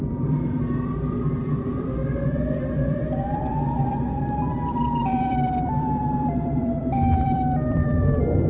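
Car engine and road hum heard from inside the cabin, with a siren-like wail over it: tones that glide upward through the first few seconds, then jump up and down in pitch in steps, fading near the end.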